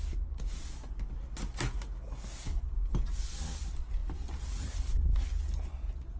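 A knife slicing along the packing tape on a cardboard case in several long, scratchy strokes, with a few short knocks of hands and box against the table.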